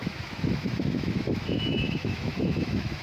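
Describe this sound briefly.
Steady hiss of rain over a flooded rice paddy.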